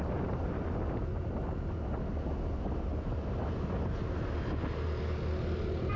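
Wind rushing steadily over an action camera's microphone while riding a TVS Jupiter 125 scooter, with the scooter's single-cylinder engine running underneath. A few short, high-pitched beeps repeat near the end.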